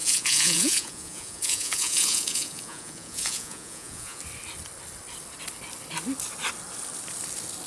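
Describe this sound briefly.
A garden hose jet hisses and splashes on the lawn as a Vizsla chases it.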